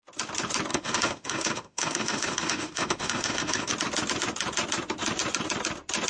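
Manual typewriter keys clacking in a fast run, about ten strikes a second with a few brief pauses, starting under half a second in.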